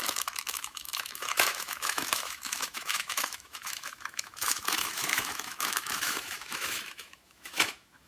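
Clear plastic wrapping crinkling and tearing as it is pulled off a small cable box by hand, a dense crackle for most of the stretch. A single sharp click near the end.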